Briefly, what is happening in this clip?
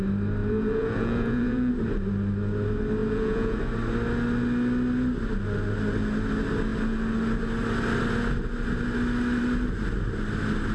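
Peugeot 106 Kit Car rally engine heard from on board, held at high revs under full throttle.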